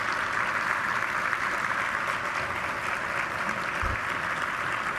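Large audience applauding, a steady spread of clapping.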